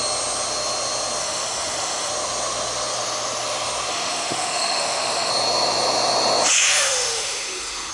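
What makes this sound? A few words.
air pump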